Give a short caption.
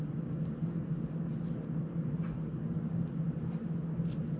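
A steady low mechanical hum, with faint scattered clicks from small drone parts and wires being handled by hand.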